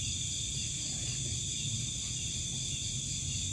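Steady chorus of night insects, crickets among them, with several high, unbroken shrilling tones layered together over a faint low rumble.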